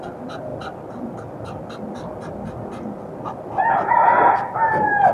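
A rooster crowing once, about one and a half seconds long, starting a little after the middle and falling in pitch at its end. Faint regular ticking, about four times a second, runs underneath.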